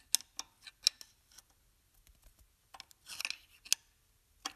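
Light, irregular metallic clicks and short scrapes from a pick working against the connecting rod through the intake port of a 1981 Yamaha G1 golf cart's two-stroke engine. The clicking is the rod shifting side to side, which the owner takes for worn rod bearings and wrist pin.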